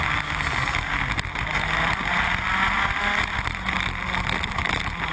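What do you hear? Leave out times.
Rotax Max 125cc two-stroke kart engine at racing speed, heard onboard.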